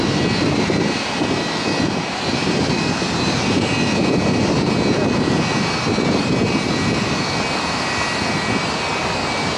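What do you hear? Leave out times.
Boeing 757-200 airliner's two Rolls-Royce RB211-535E4B turbofans running as the jet moves along the runway: a steady rushing jet noise with high-pitched whining tones.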